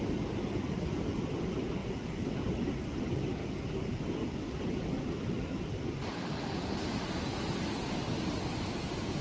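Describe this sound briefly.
Steady rushing of whitewater at Sandstone Falls on the New River.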